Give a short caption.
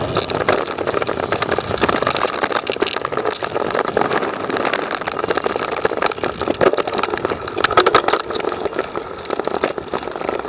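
Mountain bike ridden fast over a rough dirt and grass track: steady tyre and riding noise with many small clicks and rattles from the bike over the bumps.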